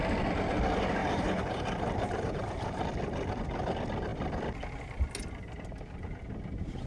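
A fishing boat's outboard motor running under way, with the rush of water. The noise drops about four and a half seconds in, and a single sharp knock follows shortly after.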